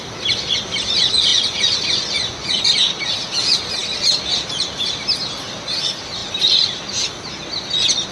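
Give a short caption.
Many small birds chirping and twittering in busy, uneven bursts.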